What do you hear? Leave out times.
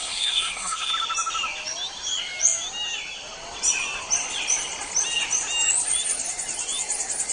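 Many birds chirping and calling over one another.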